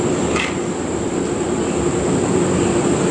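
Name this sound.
revolver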